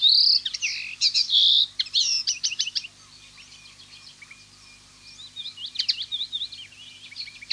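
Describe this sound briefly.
Common linnet twittering.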